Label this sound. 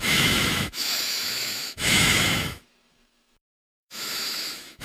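breathing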